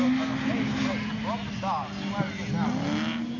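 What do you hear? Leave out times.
Autograss race car engines revving hard as several cars lap a dirt oval, the pitch climbing and dropping again and again with gear changes and corners, more than one car heard at once.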